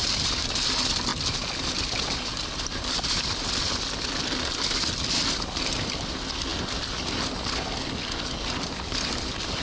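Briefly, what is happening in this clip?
Mountain bike (Santa Cruz Bronson) riding down a wet, rocky track: a steady noise of wind on the microphone and tyres rolling over stones and gravel.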